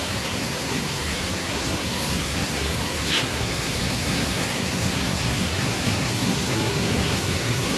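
Steady rush of falling water, an even hiss with no break, with one brief click a little under three and a half seconds in.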